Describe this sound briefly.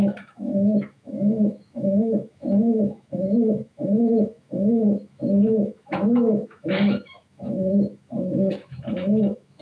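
Domestic pigeons cooing.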